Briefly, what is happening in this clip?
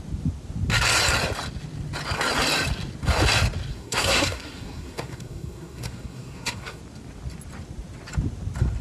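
A leaf rake scraping over dry grass and dirt in short, even strokes.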